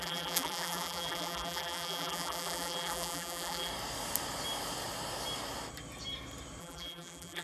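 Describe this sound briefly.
Air blown by mouth through a metal fire-blowing pipe onto the fire, a steady hiss.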